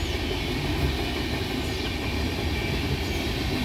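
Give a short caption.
Electric locomotive and passenger coaches of an express train passing close by at speed.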